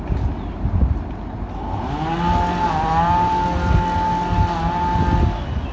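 Engine revving up about two seconds in, holding a steady pitch with two brief dips, then stopping about a second before the end, over a steady low background noise.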